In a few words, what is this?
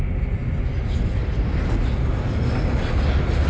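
film score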